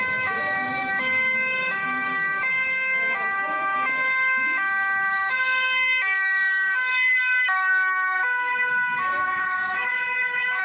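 Two-tone emergency siren of a fire service van, switching between a high and a low note about every half second as the van drives past.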